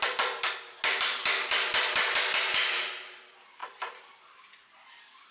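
Claw hammer driving a nail into a stack of plywood strips: a run of about six blows, a brief pause, then a longer run of about a dozen quicker blows, and two lighter taps about three and a half seconds in.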